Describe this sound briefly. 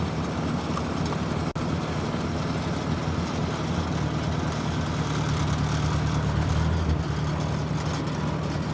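Tractor engine running steadily.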